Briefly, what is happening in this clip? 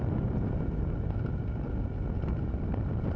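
Wind rush over the microphone and the Honda CB1000R's inline-four engine running at road speed.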